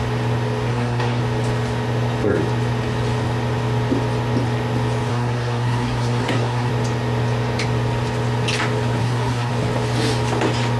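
Steady low hum of room ventilation, with scattered light clicks and rustles of handled paper.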